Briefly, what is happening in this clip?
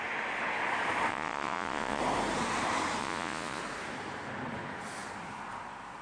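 A passing vehicle.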